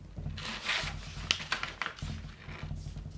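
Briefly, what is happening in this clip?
A long strip of stiff elephant hide paper rustling and crinkling in several bursts as hands fold its edges to the centre line and press the creases flat.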